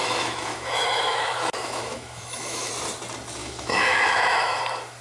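Soft rubbing and handling noise as gloved hands set a locking-pliers clamp on copper pipe, mixed with breathing. There are a few breathy rustles, the loudest about three and a half seconds in, over a steady low hum.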